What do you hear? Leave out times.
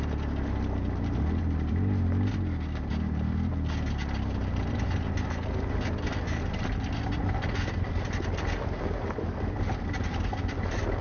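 Side-by-side UTV engine running under way on a rough dirt trail, its drone mixed with constant rattling and knocking from the bumpy ride.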